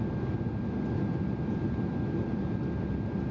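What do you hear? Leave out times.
Steady cabin roar of a Boeing 767-300 in its climb, engine and airflow noise heard from a window seat over the wing, with a thin high tone held throughout.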